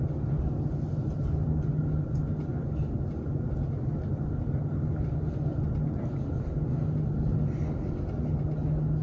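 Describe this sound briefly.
Otis SkyRise high-speed traction elevator car riding upward: a steady low rumble and hum of the car travelling in the hoistway.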